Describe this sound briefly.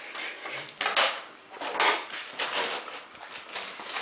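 Cardigan Welsh corgi puppies scuffling on a tiled floor: claws clicking and scraping, with rustling and a few sharp knocks.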